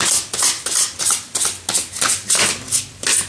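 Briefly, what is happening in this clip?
Tarot cards being shuffled by hand.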